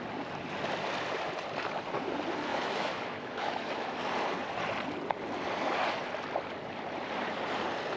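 Bow wave of a sailboat under sail, water rushing and splashing against the hull in uneven swells.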